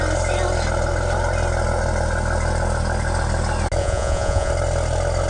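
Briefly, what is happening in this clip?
Maserati Ghibli's V6 engine idling steadily, heard close up at the quad exhaust tailpipes.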